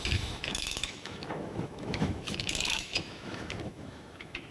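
Four-jaw lathe chuck being worked by hand to release a bronze part: two short runs of rapid metallic clicking, about a second in and around three seconds in, with lighter clicks between.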